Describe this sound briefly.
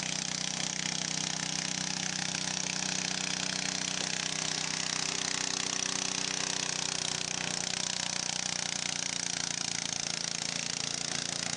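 Antique lawn tractor's small engine, fitted with an upright exhaust stack, running loud and steady under load as it pulls a weight-transfer sled, its pitch holding nearly constant.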